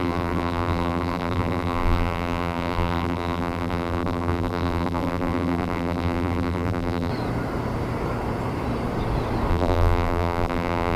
R. Jaqueira - Cidade das Flores, Osasco - SP, 02675-031, Brasil - manhã na varanda campo aberto
captação estéreo com microfones internos